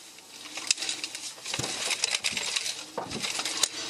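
Several sharp knocks and crunches of metal and glass as a police patrol car rams into the suspect's car and pins it.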